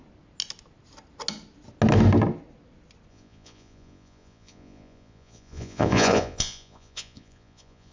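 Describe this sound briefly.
Metal parts of a Textima sewing machine's presser-foot lifter and latch clacking as they are worked by hand: three louder metallic clatters, the last a longer run of rattles, with light clicks between.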